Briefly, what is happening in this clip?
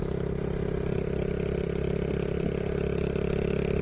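Honda Monkey 110's small single-cylinder four-stroke engine running at a steady cruising speed, its pitch holding even.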